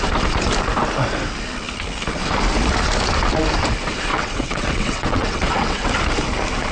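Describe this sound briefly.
Transition Spire mountain bike ridden fast over a dry, loose trail: tyres scrabbling and crunching over dirt and stones, with the chain and frame rattling and frequent sharp knocks as it hits bumps, over a steady rumble.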